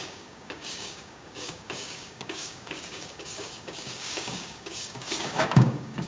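Irregular light taps and scratching strokes of hands working at a desk, a few a second, with one louder knock near the end.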